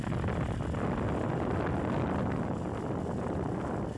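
Wind buffeting the microphone over the rumble of a vehicle moving along a rough dirt track, a loud, steady blustering noise that eases a little near the end.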